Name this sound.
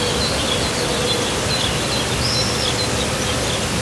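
birds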